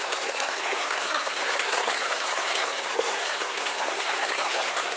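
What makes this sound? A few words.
water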